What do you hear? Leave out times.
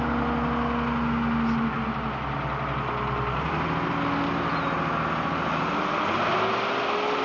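Dresser wheel loader's diesel engine running as the loader drives.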